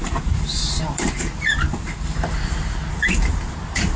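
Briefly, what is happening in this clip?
Foam mattress toppers being unfolded and laid over the folded-down seats of a van, giving irregular soft knocks, bumps and rustling throughout.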